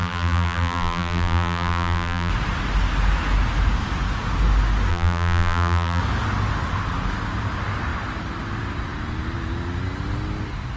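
Red tram running in the distance: a steady low rumble, loudest around the middle, with a rising motor whine in the last few seconds.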